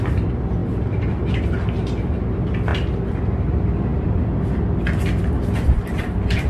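Small dogs moving about on a vinyl-covered floor: scattered light clicks and scuffs of claws and paws, over a steady low hum.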